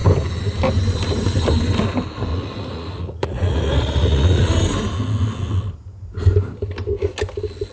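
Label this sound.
toy truck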